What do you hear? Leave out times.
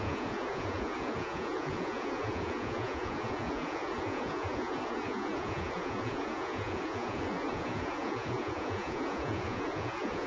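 Czech-made multi-barrel rocket launcher firing a salvo, the rockets' launches running together into one loud, steady rushing roar with no separate bangs standing out.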